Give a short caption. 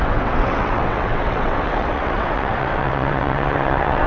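Boeing 777 freighter's GE90 turbofan engines running, a dense rushing noise with a low hum that climbs slowly in pitch.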